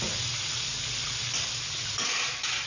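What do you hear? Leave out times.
Mud crabs deep-frying in a wok of hot oil, with a steady sizzle.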